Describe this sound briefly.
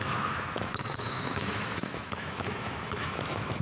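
Basketball dribbled on a hardwood gym floor in sharp, irregular bounces.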